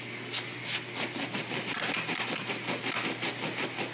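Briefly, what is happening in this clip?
A dog digging at carpet with its front paws, its nails scratching in quick runs of short strokes.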